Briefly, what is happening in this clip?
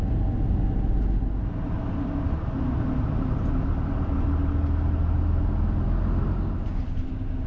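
Bus engine and road noise heard inside the passenger cabin, a steady low rumble whose engine note rises and falls as the bus changes speed, with a few small rattles.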